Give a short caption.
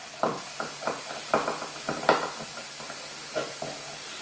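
Scattered faint clicks and knocks as the controls on the panel of an Audionic Mehfil MH-30 portable speaker are set by hand, over a faint steady hum.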